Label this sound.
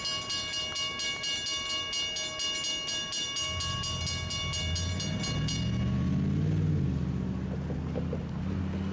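crossing bell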